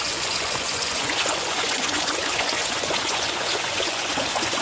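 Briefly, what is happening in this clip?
Muddy rainwater runoff rushing and splashing over rocks in a small flooded stream, a steady pouring of water.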